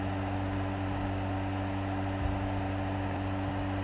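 Steady low hum with a hiss of background noise: room tone on the microphone, with nothing else happening.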